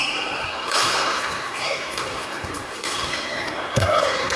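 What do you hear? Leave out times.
Badminton rally: sharp racket strikes on the shuttlecock at irregular intervals.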